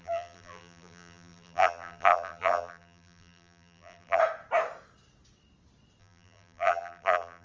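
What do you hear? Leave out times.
A dog barking repeatedly in short bunches of one to three barks.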